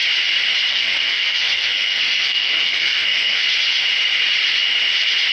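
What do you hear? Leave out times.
Night chorus of crickets and other insects.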